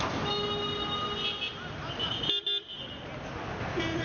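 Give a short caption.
Busy street noise of traffic and people's voices, with several short vehicle horn toots.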